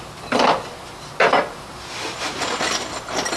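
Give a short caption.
Handheld tools and hardware clattering.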